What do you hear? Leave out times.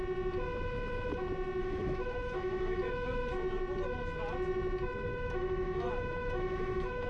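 Fire truck's two-tone siren sounding continuously, switching back and forth between a lower and a higher note. It is heard from inside the cab over the truck's engine rumble.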